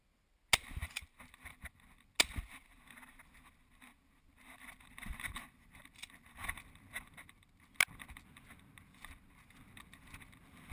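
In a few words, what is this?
shotgun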